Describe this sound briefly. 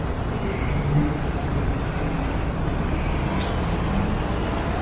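City street traffic: a steady low rumble of passing cars.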